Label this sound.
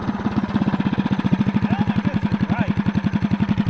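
engine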